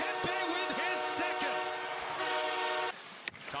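Arena goal horn sounding as one steady, many-toned blast over a cheering crowd after a home-team goal. It cuts off suddenly about three seconds in.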